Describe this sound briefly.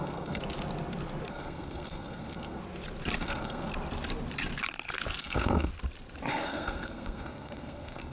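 A tricopter's electric motors and propellers hum steadily.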